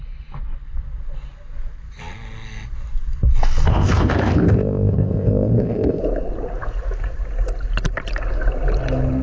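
Scuba diver entering the sea from a boat: a loud splash about four seconds in, then a rush of churning water and bubbles heard with the microphone underwater.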